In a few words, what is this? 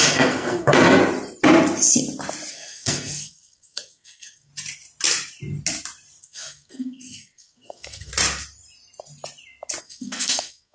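playing cards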